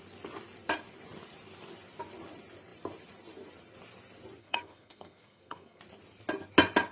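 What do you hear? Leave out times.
Metal lid and ladle clattering and knocking against an aluminium cooking pot while chopped tomatoes are stirred, over a faint sizzle.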